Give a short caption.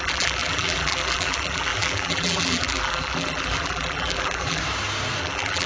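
Steady, unchanging rushing noise with a low hum underneath.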